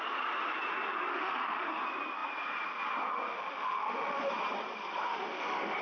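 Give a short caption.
F-22 Raptor jet flying low overhead with its landing gear down, its twin turbofans making a loud, steady rush with a high whine that slides down in pitch as it passes.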